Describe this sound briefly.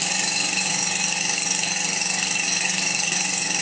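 Tohatsu V38CS portable fire pump's engine running steadily under load while pumping water, with the hiss of the water jet from the hose nozzle mixed in.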